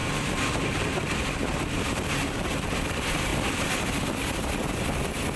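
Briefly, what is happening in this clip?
Steady running noise of a moving passenger train, heard beside an open carriage window: locomotive engine drone and wheels rolling on the rails.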